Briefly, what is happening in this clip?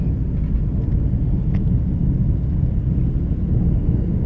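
Steady low engine rumble running without change, with no clear rise or fall; the low, even drone is typical of a boat's engine or generator idling close by.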